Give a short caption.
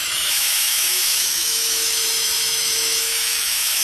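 Corded angle grinder with an extra-thin cut-off wheel cutting through square steel bar: a steady high whine with a grinding hiss.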